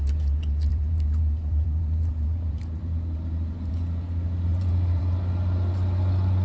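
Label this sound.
vehicle engine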